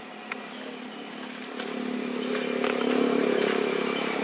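A motor engine running steadily, growing louder from about two seconds in. A single sharp click about half a second in.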